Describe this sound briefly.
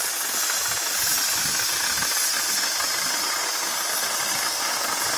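CNC oxy-fuel cutting torch hissing steadily as its gas jet cuts through thick steel plate.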